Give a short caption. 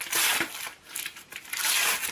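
A Panini sticker packet's wrapper being torn open and crinkled in the hands, in several short bursts.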